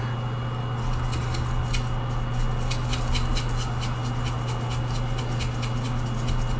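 A paintbrush mixing watercolour in a palette, making a run of quick, faint ticks and small scrapes, over a steady low electrical hum.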